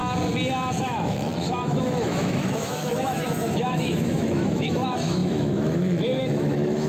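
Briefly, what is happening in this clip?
Motocross dirt bike engines revving up and down as the bikes race around the dirt track, the pitch rising and falling continuously.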